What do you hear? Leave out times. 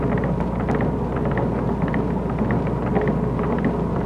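Woodworking machinery shaping wooden wagon-wheel spokes, running steadily: a continuous mechanical noise with a regular clatter beating through it, over a low hum and a faint steady high tone.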